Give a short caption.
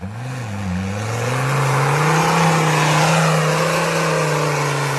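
Lifted off-road 4x4's diesel engine revving in short blips.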